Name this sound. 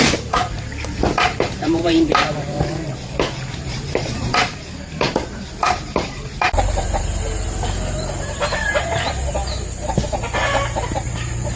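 chicken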